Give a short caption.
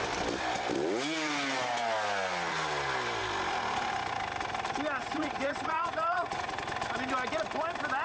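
Dirt bike engines revving up and down in repeated throttle blips as the bikes are ridden over a log obstacle.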